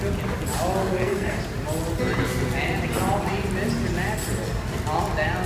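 Hoofbeats of several ridden horses moving over the soft dirt of an arena floor, with people talking at the same time.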